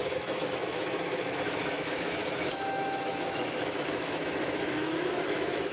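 Electric two-wheel tractor's drive motor and gearbox running steadily, with a short rising whine a little after four and a half seconds in.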